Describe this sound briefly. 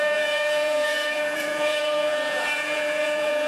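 Spindles of a multi-head CNC wood router with rotary axes running together with a steady high whine, their bits carving wooden turnings with an uneven scraping cutting noise underneath.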